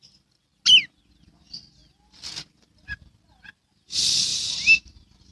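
Oriental magpie-robin singing: a loud sharp whistle falling in pitch about half a second in, a few short scattered notes, then a longer harsh note near the end that closes on a short falling whistle.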